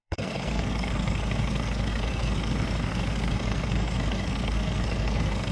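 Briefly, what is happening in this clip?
Scania R450 truck's 13-litre straight-six diesel idling steadily.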